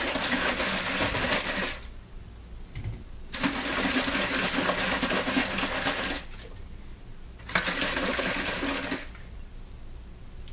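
Plastic jar of borax and hot water shaken hard by hand, the liquid sloshing and the undissolved borax rattling inside, to dissolve it. It comes in four spells of shaking, each one to three seconds long with short pauses between, the last one starting near the end.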